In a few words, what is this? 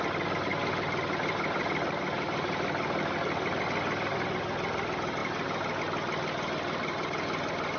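engine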